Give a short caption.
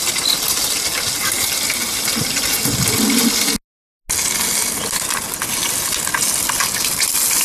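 Cheese wors sausage frying in a pan on a portable gas camping stove: a steady hiss.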